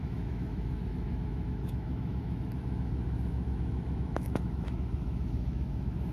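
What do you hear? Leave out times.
Low, steady rumble of a large container ship passing close by on the water.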